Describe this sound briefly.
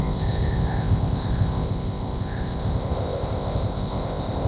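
Steady, unbroken high-pitched drone of insects over a low background rumble.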